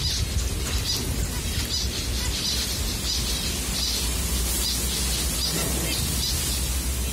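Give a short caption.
A flock of zebra finches calling.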